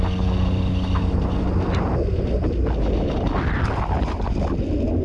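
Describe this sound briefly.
Wind rushing over the microphone at speed, over the rumble of longboard wheels rolling on asphalt during a fast downhill run.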